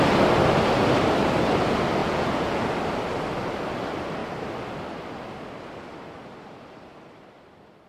Lizard Point, UK
Southern Most point in England in a fog bank. Ship to shore acoustic signals